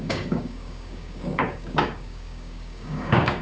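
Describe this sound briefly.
Wooden parts of a bench being handled and set down: a series of separate knocks and bumps of wood on wood.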